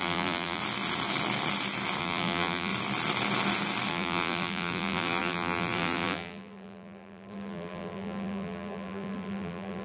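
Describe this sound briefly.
MIG (GMAW) welding arc running on 0.035 ER70S-6 steel wire, laying one continuous bead on a steel post and base plate.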